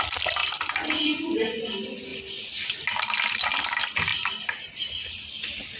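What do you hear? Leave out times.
Coconut milk wrung by hand from a wet cloth bundle of ground coconut, splashing and dripping into a steel bowl in repeated bursts.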